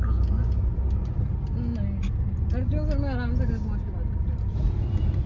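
Low steady rumble of a car's engine and tyres heard from inside the cabin while driving, with a faint voice in the middle.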